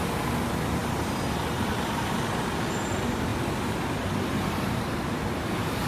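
Scania K230UB single-deck bus's five-cylinder diesel engine running as the bus pulls away from the berth and drives off, heard as a steady even rumble. It fades out near the end.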